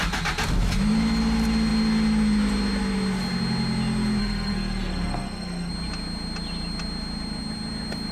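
Mazda B2600 pickup's 2.6-litre four-cylinder engine being started: the starter cranks for about a second, the engine catches and runs at a fast idle, then drops to a lower steady idle about five and a half seconds in.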